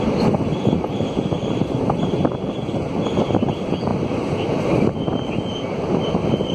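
Running noise of a moving Indian Railways passenger coach: a steady rush of wind and wheels on the track, with scattered clicks and a thin high squeal that comes and goes.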